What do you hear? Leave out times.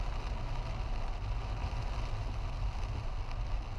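Car driving on a wet road in heavy rain, heard from inside the cabin: a steady low road and engine rumble under an even hiss of rain and tyre spray.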